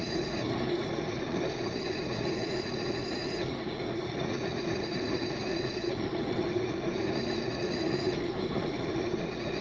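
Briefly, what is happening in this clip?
Liquid nitrogen jetting from a frost-covered purge nozzle with a steady rushing hiss.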